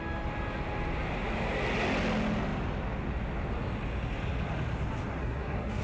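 Road traffic going by: a steady low rumble of engines and tyre noise, with one vehicle passing louder about one and a half seconds in.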